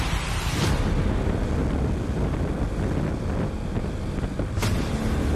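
Wind buffeting the microphone on a moving motorcycle, a steady low rumble with the bike's engine running underneath. Two brief sharp noises cut through, about a second in and again near the end.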